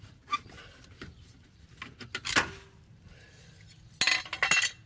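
Knocks and metallic clatter as a loosened metal underbody panel is worked off a Porsche 987 Cayman S's center tunnel, with a louder burst of rattling about four seconds in as it comes free.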